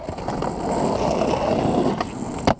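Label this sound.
skateboard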